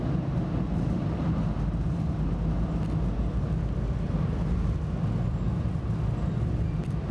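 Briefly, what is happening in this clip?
MBTA commuter rail train running steadily, heard from inside a passenger coach: an even low-pitched noise of the train in motion.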